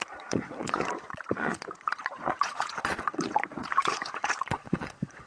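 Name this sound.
water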